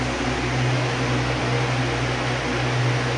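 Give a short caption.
A steady low hum over an even hiss.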